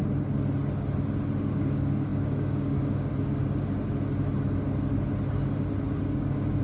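Steady rain heard as an even, muffled hiss, under a constant low hum.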